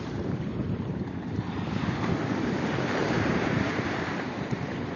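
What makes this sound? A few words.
ocean waves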